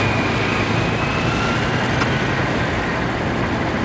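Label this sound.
motorcycle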